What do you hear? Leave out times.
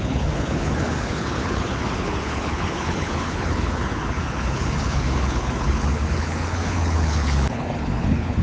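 Street traffic: motor vehicles running and passing.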